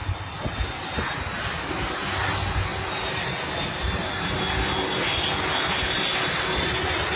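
Aircraft engine noise: a steady rushing drone with a thin high whine, growing gradually louder.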